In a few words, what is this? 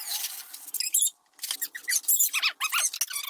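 miter saw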